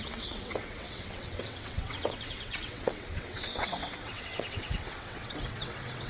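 An outdoor crowd standing silent for a minute of silence, with songbirds chirping and trilling over it, a few faint scattered knocks and shuffles, and a low steady hum.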